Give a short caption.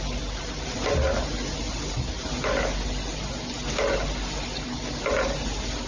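Yeast-dough ball frying in shallow oil in a nonstick pan over low heat, with a steady sizzle.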